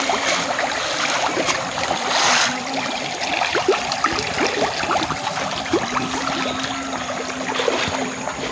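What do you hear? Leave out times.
Tilapia churning and splashing at the surface of a floating net cage as feed is thrown in: a steady wash of many small splashes, with a couple of louder ones.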